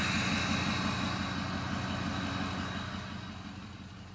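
2005 Ford F-250 running at idle shortly after a cold start, heard at the tailpipe: a steady, evenly pulsing exhaust note with a hiss above it. It grows quieter near the end.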